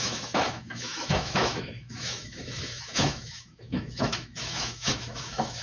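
Packing being handled: a series of short knocks and rustles as a carpeted cat-tower cube is set down on a table and hands rummage in a cardboard box lined with plastic wrap.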